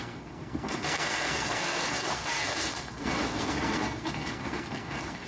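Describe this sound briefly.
Chopsticks and tableware clattering against a pan and bowls: scattered light clicks.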